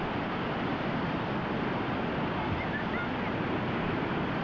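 Steady rushing noise of wind buffeting the camcorder microphone, mixed with the wash of surf breaking on the beach.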